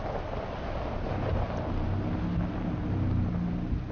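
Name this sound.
rain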